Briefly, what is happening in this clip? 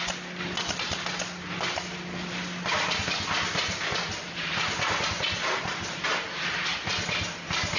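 Woodworking machinery running: a steady motor hum under a dense hiss.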